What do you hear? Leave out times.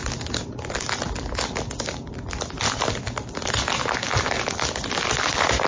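Clear plastic wrap crinkling and crackling as a planner folio is handled and unwrapped.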